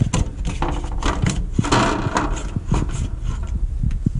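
Roof vent in a van's ceiling being turned by its twist knob: a run of irregular plastic clicks and knocks, with a rasping stretch about halfway through, over a steady low rumble.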